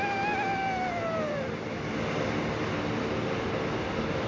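Motorcycle running at speed through a road tunnel, with a steady rush of engine and road noise. At the start a held tone with a few overtones slides down in pitch and fades out about one and a half seconds in.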